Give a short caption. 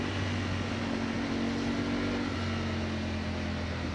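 Aprilia Tuono motorcycle engine under way, heard from a camera on the bike over a rush of wind noise.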